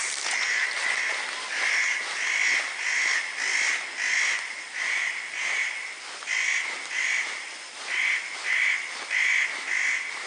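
A bird calling over and over, a long run of short, pitched, faint calls at about two a second.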